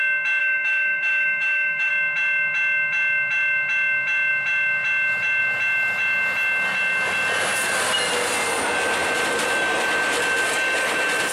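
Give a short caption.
Passenger train wheels rolling and clicking over the rail joints at a level crossing.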